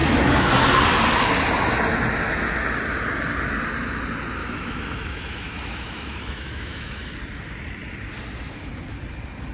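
A car passing by, loudest about a second in and then fading steadily away.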